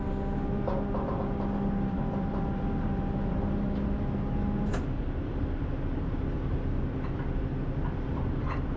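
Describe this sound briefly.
Vehicle engine running steadily at idle with a low hum.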